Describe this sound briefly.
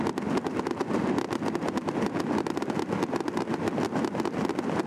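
Firework fountains firing from the river, a steady rushing spray of sparks with dense, rapid crackling all through.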